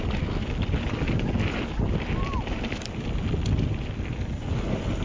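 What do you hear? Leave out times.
Mountain bike rolling fast over a dirt trail and across wooden ramp and boardwalk boards, with a steady rumble of wind buffeting the camera microphone and tyre noise, and several sharp knocks and clatters as the bike hits the boards and bumps. A few brief voiced calls from the rider rise and fall over the noise.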